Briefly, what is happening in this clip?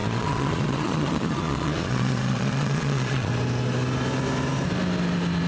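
Honda CB1000R's inline-four engine under way with wind rush at road speed.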